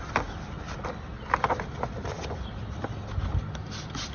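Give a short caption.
Paper backing of an adhesive window film rustling and crinkling as it is peeled away.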